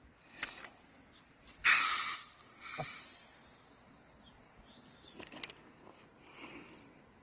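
A capped glass bottle of a fizzy drink is opened about one and a half seconds in: a sudden loud gas hiss that fades away over about a second.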